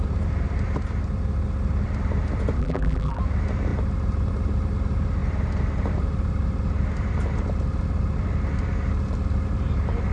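Truck engine running steadily with a deep, even drone.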